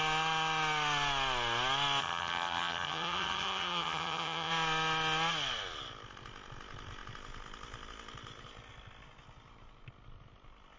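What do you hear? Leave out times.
Stihl two-stroke chainsaw cutting into a eucalyptus trunk at full throttle, cutting the wedge-shaped notch for the next piece.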